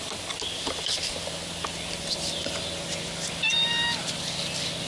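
Scattered light clicks of a screwdriver working the carburetor linkage screws over a low steady hum. About three and a half seconds in there is a single short, steady high-pitched call lasting about half a second.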